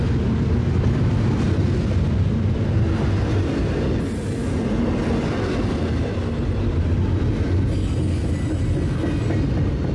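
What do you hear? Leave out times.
Cars of an intermodal freight train rolling past steadily.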